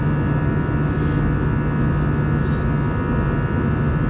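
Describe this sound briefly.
Airbus A320 airliner cabin in flight: the steady drone of the jet engines and airflow, with a strong low hum and several steady higher tones over it.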